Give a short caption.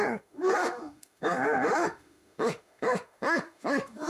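Basset hounds barking in play.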